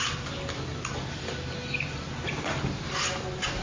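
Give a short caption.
A handheld vegetable peeler scraping the skin off a firm green fruit.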